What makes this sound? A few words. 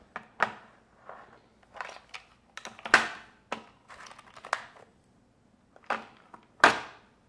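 handling noise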